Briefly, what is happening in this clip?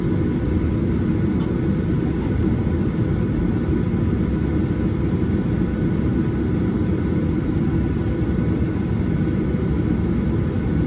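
Cabin noise of a Boeing 737-800 taxiing, heard by a window seat over the wing: the CFM56 turbofan engines run with a steady low rumble and a few thin whining tones.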